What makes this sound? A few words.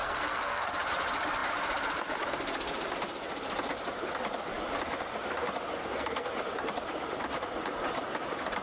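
steam train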